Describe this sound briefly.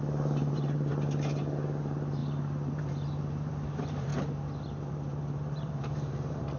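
Outdoor ambience: a steady low hum with scattered faint bird chirps and a few brief sharp clicks.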